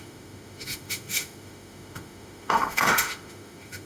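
A metal vegetable peeler scraping the skin off a jicama (singkamas) in a few short strokes, the loudest about three seconds in.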